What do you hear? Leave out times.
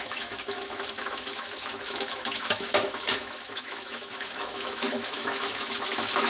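Cornflake-coated potato rolls deep-frying in hot oil, sizzling with many small crackles and pops.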